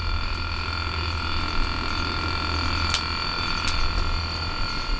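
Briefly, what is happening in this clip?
Lid of a Uniflame camp hagama rice pot buzzing steadily as steam pushes out under it while the rice boils, a loud buzzer-like drone at several fixed pitches. A few sharp clicks sound over it.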